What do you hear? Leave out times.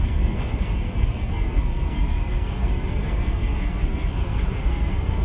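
Steady low rumble of outdoor background noise, fluctuating slightly in level, with no distinct events.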